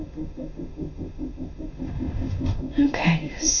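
A low hum pulsing about five times a second, with a few soft clicks near the end.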